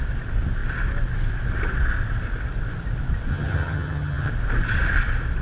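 A boat under way at sea: a steady low rumble with the hiss of water rushing past, swelling every second or two.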